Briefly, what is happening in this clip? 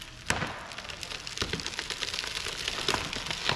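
A tall felled tree going over.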